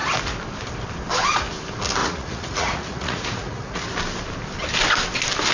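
Fabric packing cubes and a nylon backpack rustling and swishing as they are handled and packed, with irregular scrapes that get busier and louder about five seconds in.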